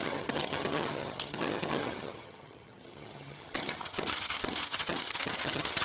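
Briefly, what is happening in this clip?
Camel Toe consumer firework cake firing a long series of aerial shots that burst into crackling stars.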